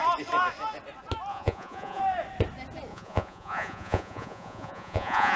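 Voices calling out on an outdoor football pitch, with about six sharp knocks at uneven intervals in the second half.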